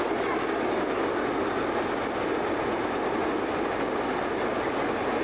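Hot-air balloon propane burner firing: a long, steady blast of hissing noise that starts abruptly.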